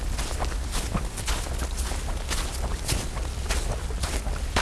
Berlin Karow, walking along river Panke, snow in the air and on the ground
(Sony PCM D50, DPA4060)
Berlin, Germany, February 2019